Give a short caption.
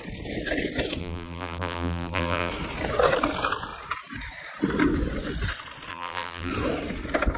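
Giant Reign E+ enduro e-mountain bike ridden down a rough trail: tyres rolling over roots and stones, with the bike rattling and knocking over a low rumble.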